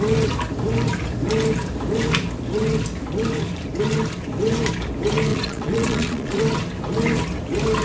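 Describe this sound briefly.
Brastemp 14 kg top-load washing machine agitating a load at the medium water level.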